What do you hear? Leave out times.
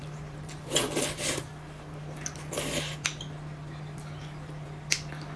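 Tableware handling at a meal.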